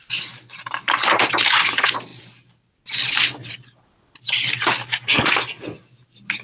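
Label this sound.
handling noise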